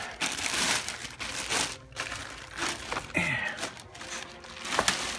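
Clear plastic bag wrapping crinkling and rustling in irregular bursts as it is handled.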